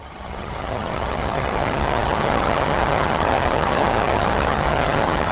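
Steady rushing of water, fading in over the first second.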